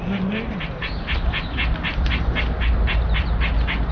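A rapid, evenly spaced series of short, high animal calls, about six a second, starting about a second in and running on, over a steady low rumble. A voice speaks briefly at the start.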